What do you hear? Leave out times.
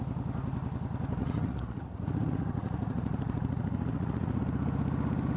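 Cruiser motorcycle engine running steadily at low road speed.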